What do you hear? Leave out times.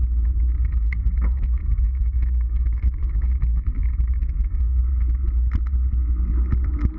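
Mountain bike ridden fast along a dirt forest trail: a steady heavy wind rumble on the action camera's microphone, tyre noise on the dirt, and frequent sharp clicks and rattles from the bike over bumps.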